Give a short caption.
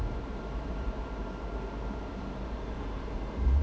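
Skin-cooling machine blowing cold air with a steady hum and a faint constant tone.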